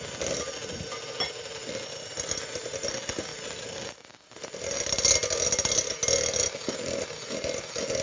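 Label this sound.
hand mixer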